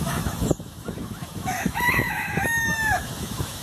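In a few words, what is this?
rooster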